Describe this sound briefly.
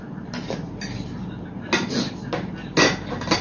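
Spoons and forks clinking and scraping against ceramic plates and a soup bowl while eating: more than a dozen short, irregular clinks.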